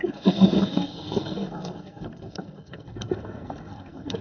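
Scuba regulator breathing underwater: a hiss of air through the regulator lasting about a second, starting about half a second in, with burbling bubbles and scattered sharp clicks and pops afterward.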